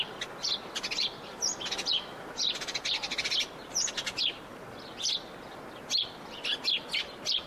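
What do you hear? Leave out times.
House sparrow chirping.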